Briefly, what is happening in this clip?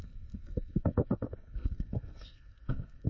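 Underwater ambience through a diver's camera.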